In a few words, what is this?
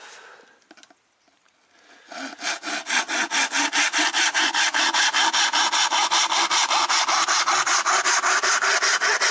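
hand saw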